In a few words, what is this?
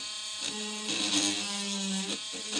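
rotary tool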